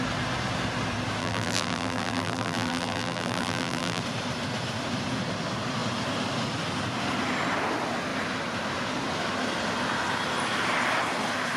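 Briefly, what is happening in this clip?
Four Wabtec ES30ACi diesel-electric locomotives running together past at close range, their engines making a steady low drone over wheel and rail noise.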